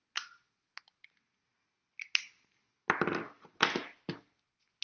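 Handling noises: a few short, sharp clicks, then louder brief rustles from about three seconds in and again near the end.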